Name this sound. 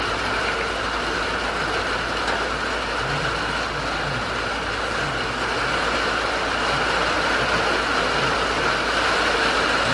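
rain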